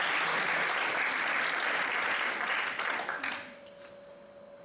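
Audience applauding, dying away about three and a half seconds in; a faint steady tone remains after it.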